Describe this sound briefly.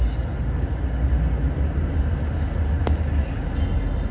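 Insects trilling steadily in the background: a continuous high-pitched trill.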